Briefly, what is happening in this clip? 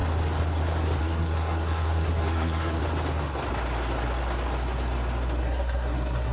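Truck-mounted borewell drilling rig running steadily: a loud, low diesel drone with a broad hiss of water and air blowing out of the borehole.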